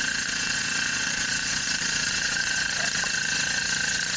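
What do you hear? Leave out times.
Miniature brass steam engine with a spring-loaded oscillating cylinder running steadily at speed: an even, fast whirr over a constant hiss.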